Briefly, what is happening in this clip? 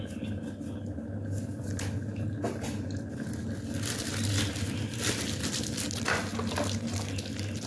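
A hand mixing sliced raw beef into its oyster-sauce and chili-sauce marinade in a ceramic bowl.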